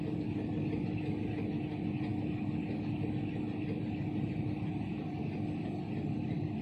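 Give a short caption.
Rotogravure printing machine running steadily, its rollers feeding plastic film through the press: an even mechanical drone with a constant hum held throughout.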